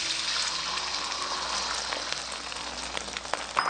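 Whisked eggs sizzling in hot oil in a wok over high heat, a steady hiss that eases slightly as the egg begins to set.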